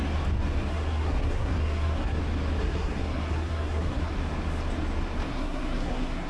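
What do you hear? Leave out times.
Osaka Monorail train running along its elevated straddle-beam guideway on rubber tyres, heard from inside the front of the car as a steady low rumble with a faint hum.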